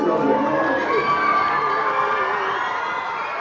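A group of children cheering and shouting together, many voices at once, gradually fading out.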